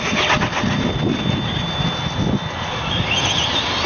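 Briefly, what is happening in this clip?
Electric radio-controlled monster trucks' motors and drivetrains whining, the whine climbing in pitch again and again as the trucks accelerate, and holding a steady high note at speed in between, over tyre noise on concrete.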